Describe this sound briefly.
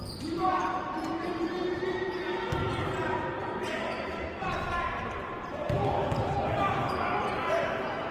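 Basketball bouncing on a gym floor, with players' voices echoing around a large gym.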